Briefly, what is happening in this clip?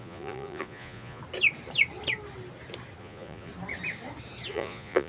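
Broiler chickens calling.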